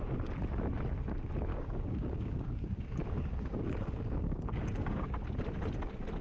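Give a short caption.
Wind buffeting the microphone of a mountain bike riding fast down a dirt downhill trail, with the tyres rolling over dirt and stones and a constant patter of small knocks and rattles from the bike over the bumps.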